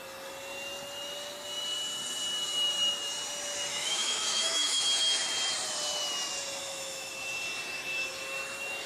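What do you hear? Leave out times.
High-pitched whine of an RC model jet's electric ducted fan (64 mm alloy fan, 4300 kV motor) as it flies around. It grows loud on three close passes, each ending with a sharp drop in pitch as the plane goes by.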